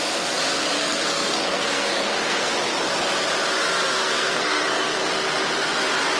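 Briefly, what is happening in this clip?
Motorcycle engines revving hard, a loud continuous din whose pitch wavers up and down.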